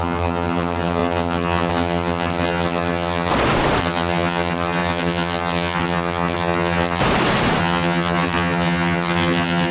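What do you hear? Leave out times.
Steady rushing noise of the creek's flowing water, mixed with wind on the microphone.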